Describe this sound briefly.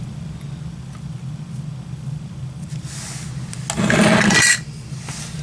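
Small battery-powered makeup-brush cleaning machine spinning with a steady high whine and low hum, with a few light clicks.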